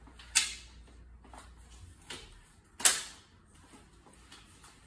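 Folding frame of a Nova Phoenix upright walker clacking as it is folded. There are two sharp clacks about two and a half seconds apart, the second the loudest, with lighter knocks between.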